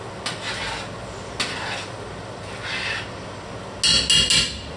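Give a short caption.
A metal spoon stirring a thick sauce in an enamelled pot, with soft scraping strokes.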